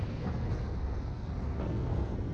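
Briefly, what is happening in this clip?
Loud, steady wind buffeting the microphone of a camera carried down a ski slope, with the hiss of skis sliding over groomed snow underneath.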